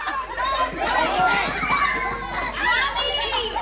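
Several overlapping high-pitched voices of children and adults talking and calling out at once.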